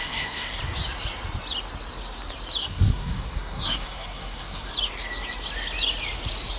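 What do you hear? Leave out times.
Songbirds singing from the trees: many short chirps and rapid trills, repeating throughout.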